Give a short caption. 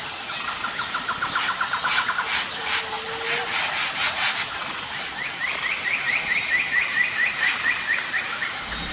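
Birds singing short repeated trills and chirps over a steady pulsing insect buzz.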